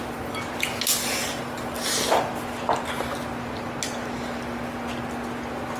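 A few light clicks and clinks of wooden chopsticks against a ceramic bowl and a glass jar, scattered over the first four seconds, the sharpest a little after one second, over a faint steady hum.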